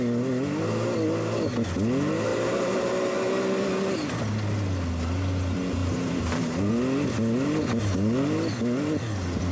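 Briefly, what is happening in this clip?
Can-Am Maverick X RC Turbo RR side-by-side's turbocharged three-cylinder engine, revving up and falling back over and over as it is driven hard and slid around on loose dirt.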